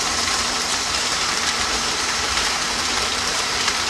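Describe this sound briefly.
O-gauge toy trains running on three-rail metal track: a steady rushing roll of wheels on the rails with electric motor hum.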